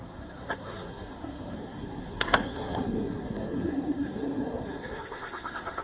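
A short splash as a small perch is dropped back into the water, then a dove cooing. A quick run of ticks comes near the end.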